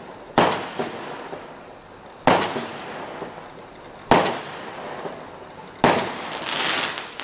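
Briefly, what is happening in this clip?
Electric Storm 12-shot consumer firework cake firing.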